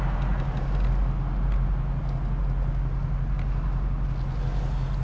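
1975 AMC Hornet's 304 cubic-inch V8 idling steadily, heard from inside the cabin as a low, even drone with no revving. A few faint clicks sound over it.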